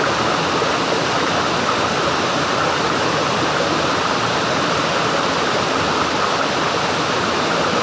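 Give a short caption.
Forest waterfall running: a steady, even rush of falling water.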